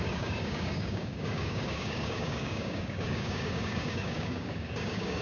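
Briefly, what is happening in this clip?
Double-stack intermodal well cars rolling past on steel wheels, with a loud clickety-clack from the track.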